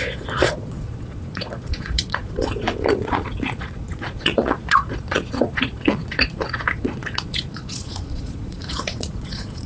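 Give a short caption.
Fried chicken wings being bitten and chewed: irregular sharp crunches of the fried coating between quieter chewing.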